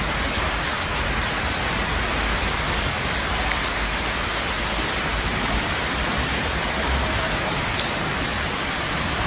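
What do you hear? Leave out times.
Steady rain falling on a wet city street and rooftops, a constant hiss of water.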